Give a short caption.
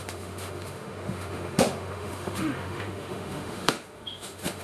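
A taped cardboard carton being opened: the tape slit with a box cutter and the flaps pulled back, with cardboard rustling and about four sharp knocks as the flaps and lid are handled.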